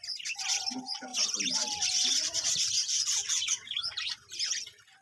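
Many small birds chirping and chattering rapidly in a dense, high-pitched chorus, with a few lower whistled notes in the first couple of seconds.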